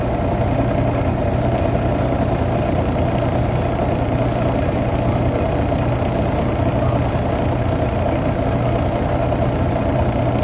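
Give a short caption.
Detroit Diesel Series 60 engine of a 2002 MCI D4000 coach running steadily, heard from the rear seats inside the bus.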